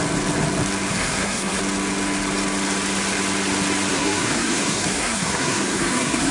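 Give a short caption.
Road and engine noise inside a car driving on a highway.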